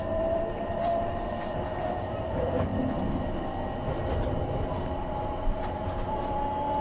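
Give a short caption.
Inside a JR West 287 series electric limited express pulling away.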